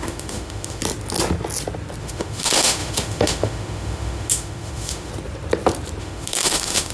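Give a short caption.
Clear plastic shrink-wrap being torn and pulled off a cardboard box: a few scattered sharp crackles.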